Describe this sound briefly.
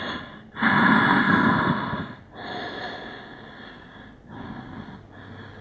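A man breathing slowly and audibly through a held yoga stretch.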